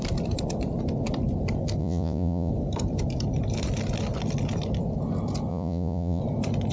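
Light, irregular clicking and rattling of a micro chatterbait and its hook being worked free of a small rainbow trout in a rubber landing net, over a steady low rumble. The clicks come in quick clusters, thickest in the middle and near the end.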